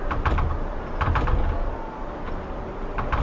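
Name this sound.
rattle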